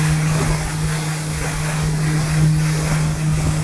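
Motorboat engine running at a steady drone as the boat cruises, with wind buffeting the microphone and the rush of water past the hull.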